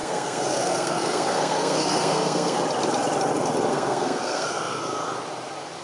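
Engine noise of a passing motor vehicle, growing louder over the first second and fading away about five seconds in.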